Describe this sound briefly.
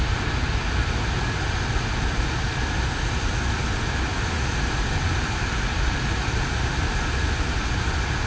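JR Freight EF200 electric locomotive standing with its equipment running.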